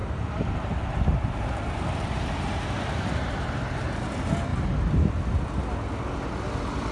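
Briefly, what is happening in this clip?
Busy outdoor ambience: many people talking in the background over a steady low rumble of engines, with a few brief louder swells.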